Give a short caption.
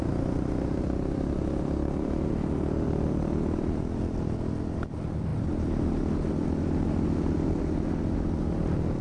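Yamaha MT-15's 155 cc single-cylinder engine running at high revs under way, its pitch shifting slightly.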